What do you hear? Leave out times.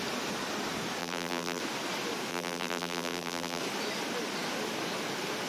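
Floodwater pouring over a low dam and churning into white-water rapids, a steady, loud rush of water with no break.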